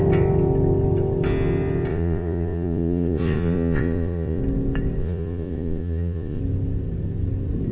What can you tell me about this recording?
Soundscapes > Nature
Text-AeoBert-Pad-pings-11
Here are a few edits from a long recording (12 hour) of storm Bert November 2024 here in central Scotland. The sounds are both the wind swelling on the harp in addition to the rain hitting the strings of my DIY electric aeolian harp. THis is a selection of short edits that reflect the more interesting audio moments captured.
aeolian, swells, storm, moody